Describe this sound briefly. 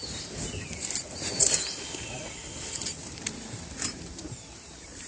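Birds calling in dry forest, faint.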